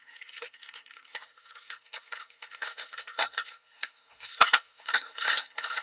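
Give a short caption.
Plastic toilet-cistern parts being rinsed by hand in a plastic tub of water: irregular splashing and sloshing with light plastic clicks and knocks.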